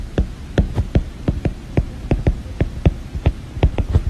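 Stylus tip clicking against a tablet's glass screen while hand-printing block letters: an irregular run of sharp little clicks, about four or five a second.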